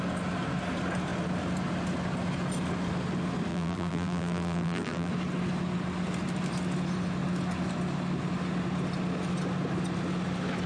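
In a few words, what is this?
excavator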